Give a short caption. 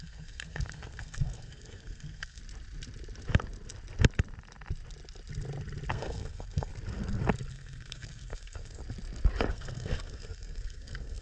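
Underwater reef ambience heard through a diving camera: a low rush of moving water with scattered clicks and crackle.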